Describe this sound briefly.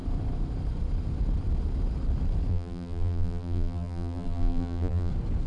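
Royal Enfield Meteor 350's single-cylinder engine running at road speed under a heavy low rumble of wind on the microphone.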